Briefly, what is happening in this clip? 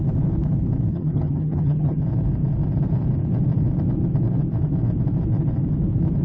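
Steady low drone of a Boeing 777 in cruise, heard inside the cabin: engine and airflow noise, even and unchanging.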